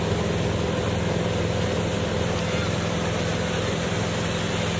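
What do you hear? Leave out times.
Ski boat's engine running steadily at towing speed, a constant low drone, under the rush of water churning in the wake.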